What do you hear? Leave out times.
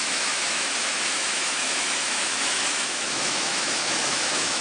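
Waterfall pouring over rock into a pool: a steady, loud rush of falling water, dipping briefly a few times.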